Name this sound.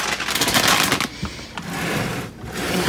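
handling noise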